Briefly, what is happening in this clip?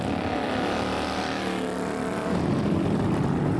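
A steady stream of large touring motorcycles riding past, their engines making one unbroken drone.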